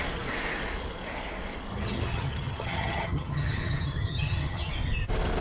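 Low wind and riding rumble on a bicycle-mounted action camera's microphone, with a bird singing short, repeated high falling notes through the middle. About four and a half seconds in, a much louder steady rushing noise starts abruptly.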